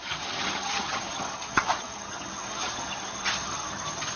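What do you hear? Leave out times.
Crickets chirping.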